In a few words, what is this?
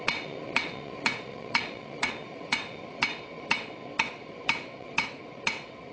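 hammer on anvil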